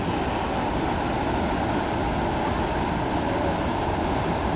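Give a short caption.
Large ocean waves breaking and white water churning: a steady, even rush of surf noise with no single distinct crash.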